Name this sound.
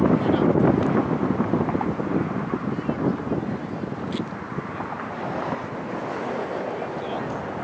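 wind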